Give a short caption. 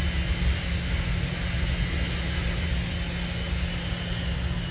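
Norfolk Southern diesel locomotive and short freight train rolling slowly, heard as a steady low rumble.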